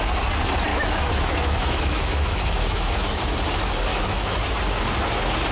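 Mine-train roller coaster cars running along the track: a steady, loud rumble of wheels on rails.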